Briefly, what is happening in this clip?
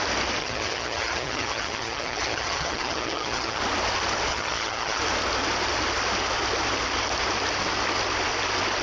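Shallow trout stream running over a riffle: a steady rush of water.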